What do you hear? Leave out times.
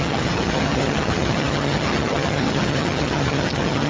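Torrential rain and fast-flowing floodwater making a steady, even rushing noise.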